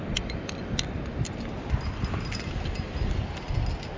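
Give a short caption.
Metal climbing gear, karabiners and quickdraws on a harness, jingling and clinking irregularly as a climber moves and places protection on granite, with scrapes against the rock. A low rumble of wind on the microphone runs underneath.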